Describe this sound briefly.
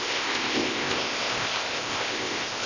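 Steady rain falling on woodland, an even hiss dotted with faint ticks of single drops.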